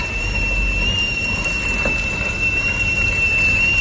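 Carrots, green beans and peas sizzling steadily in oil in a saucepan, with a spatula scraping the pan now and then as they are stirred. A steady high-pitched whine runs underneath.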